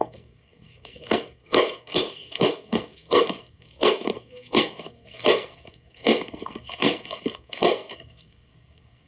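About a dozen sharp plastic cracks, spaced irregularly about half a second apart, as a hard clear plastic toy ball is forced in an attempt to open it; they stop near the end.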